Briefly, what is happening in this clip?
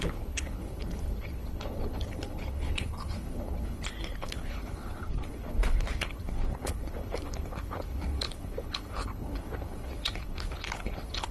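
Close-miked eating sounds: a person chewing and biting food, with crisp crunches and many sharp clicking mouth sounds.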